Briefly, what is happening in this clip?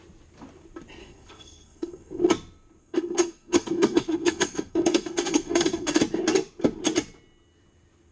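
Three bursts of rapid metallic clicking and rattling from the bolt-cutter press rig being worked to force the large bolt cutters' jaws onto a hardened padlock shackle.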